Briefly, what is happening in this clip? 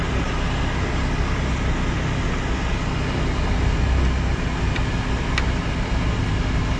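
Steady low background rumble with no clear pitch.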